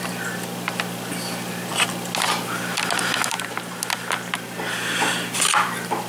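Light clicks and taps of a plastic fork against a plastic meal tray while picking up a carrot, with a quick run of clicks about three seconds in and another click near the end.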